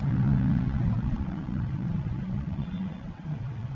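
A low background rumble that slowly fades.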